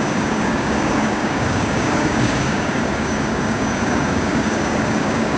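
Steady machine drone of a running potato frying line, its wire-mesh conveyor and the electric cooling fans over the belt, with a thin high whine above it.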